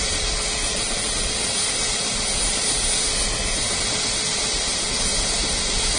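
Helicopter idling on the ground with its main rotor turning: a steady rushing hiss with a faint steady hum under it.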